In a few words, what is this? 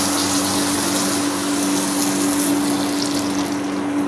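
water pouring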